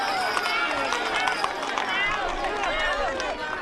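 A large crowd of pilgrims shouting and cheering, many overlapping voices calling at once.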